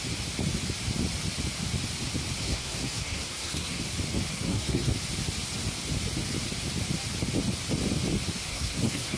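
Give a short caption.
Waterfall: falling water making a steady rushing hiss, with uneven low rumbling surges underneath.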